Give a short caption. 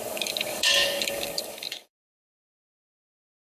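Scattered light clicks and clinks of climbing hardware, such as hooks and carabiners, on a steel lattice tower.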